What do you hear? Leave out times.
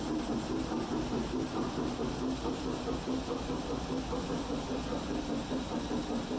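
G-scale model train running on the layout.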